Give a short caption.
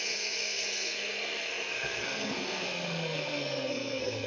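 Electric circular saw fitted with a wood-cutting blade, running at full speed with a steady hum and a few brief harsher stretches.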